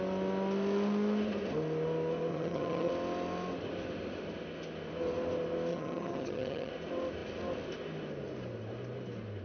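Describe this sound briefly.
BMW E30 318is's four-cylinder engine heard from inside the cabin, revving hard through the gears.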